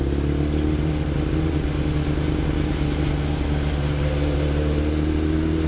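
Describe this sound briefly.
Motorcycle engine under way.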